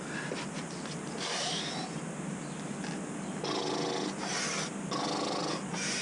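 A boulderer's heavy breathing under strain on a roof traverse. One hissing breath comes about a second in. From about three seconds in, short exhales with a bit of voice alternate with sharp, hissing intakes of breath, a little more than one a second.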